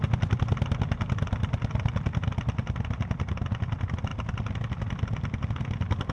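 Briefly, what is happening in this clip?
Landini 'Testa Calda' tractor's single-cylinder hot-bulb two-stroke engine running, its exhaust beating in a rapid, even stream of sharp pulses: the 'tam-tam' these tractors are known for.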